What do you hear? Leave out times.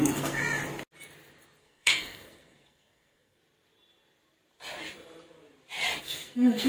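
Serving spoons clinking and scraping on plates over a steady background hum.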